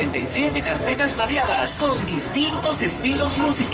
Speech > Solo speech
Vocal Paruro Lima Peru Vendedor de USB con canciones
Vocal Sound. Recorded audio heard on the streets of Paruro - Lima in a business that sells USBs recorded with songs. Paruro Street in Lima is a historic, bustling lane famed for its traditional watch repair shops, old-school jewelry stores, and classic street food like anticuchos. It feels like a step back in time with its colonial balconies and authentic local vibe.
peru, Paruro, lima, VOCAL, coster, usb, Street, vendors